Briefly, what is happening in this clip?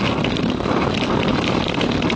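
Mk6 Volkswagen Golf GTI's APR Stage 1-tuned, turbocharged 2.0-litre four-cylinder heard from inside the cabin under hard track driving. The engine note rises several times, each climb ending as it drops back at a shift or lift, over steady road and wind noise.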